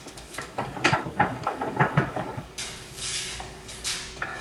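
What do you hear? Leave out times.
Wooden jaw pads and a steel axe head being handled and fitted into a bench vise: scattered light knocks, clacks and scrapes of wood and metal.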